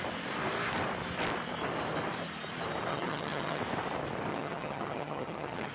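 Can-Am Maverick 1000R Turbo XDS side-by-side driving over a rough dirt track, its turbocharged V-twin engine running at a steady pace, with wind buffeting the microphone. Two sharp clicks come about one and one and a half seconds in.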